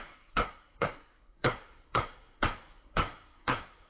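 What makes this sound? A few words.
hammer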